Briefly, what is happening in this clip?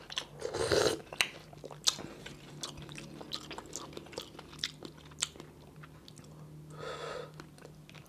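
Close-miked eating sounds.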